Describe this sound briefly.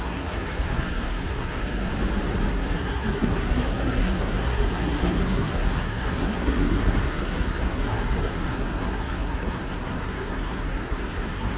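City street traffic: a steady rush and rumble of passing cars and buses.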